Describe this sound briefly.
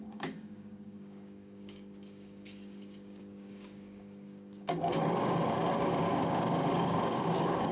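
Eiki Elf 16mm sound projector humming steadily.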